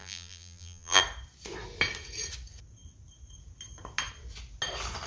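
Spacer donuts being slid off the shaft of a lowrider hydraulic cylinder one at a time, clinking metallically against the shaft and each other. There are five or six separate clinks, some ringing briefly, and the loudest comes near the end.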